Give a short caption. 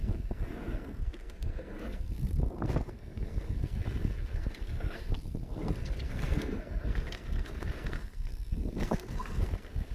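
A mountain bike ridden fast over a dirt jump line: wind buffeting the camera microphone and knobby tyres rolling on dirt, a steady heavy rumble broken by a few short thuds and rattles as the bike lands and rolls over the jumps.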